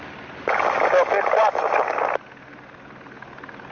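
A voice over a radio transmission: about a second and a half of Portuguese speech that starts and cuts off abruptly, over a steady low hum.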